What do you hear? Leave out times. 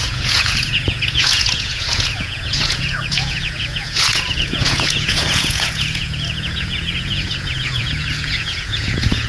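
Grey francolin chicks keeping up a faint, continuous twitter of rapid high peeps, with scattered sharp ticks and taps as the flock forages on leaf litter.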